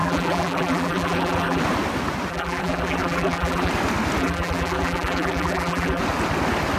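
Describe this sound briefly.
Stream water rushing steadily.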